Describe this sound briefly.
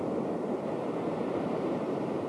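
Steady rushing noise of ocean surf on a beach, mixed with wind on the camcorder microphone.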